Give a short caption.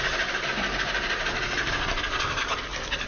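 A beagle panting with its tongue out, over a low steady hum.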